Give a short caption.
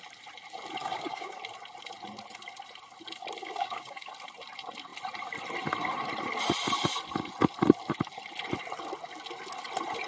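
Underwater sound of a scuba diver breathing through a regulator.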